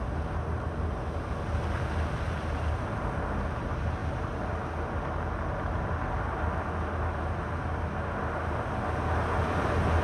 Sound effects > Vehicles
recorded on zoom h1n
car, skoda, vehicle